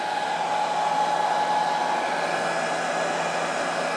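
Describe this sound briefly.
Electric heat gun on its high setting running steadily, blowing hot air over heat-shrink tubing on soldered wire joints to shrink it: a steady rush of air with a constant whine.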